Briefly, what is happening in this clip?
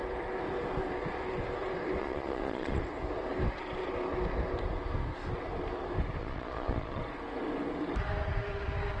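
Wind buffeting an action camera's microphone while riding, a heavy low rumble, under a steady droning hum with overtones.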